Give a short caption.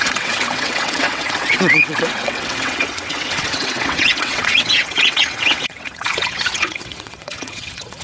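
Tap water pouring steadily into a metal basin while a crested myna bathes in it, splashing.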